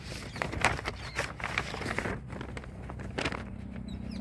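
Footsteps rustling and crunching through grass and undergrowth, a run of irregular crackles that thins out after about two and a half seconds.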